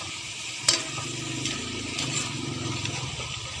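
Vegetables and tofu sizzling in a wok as a metal ladle stirs them, with one sharp clack of the ladle against the pan about a second in. A low hum runs underneath through the middle.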